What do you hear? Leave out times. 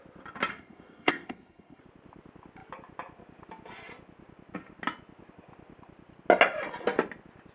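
Aluminium camping pots, lid and pan knocked together as the cook set is stacked and its handles folded, giving scattered light metal clinks and short clatters.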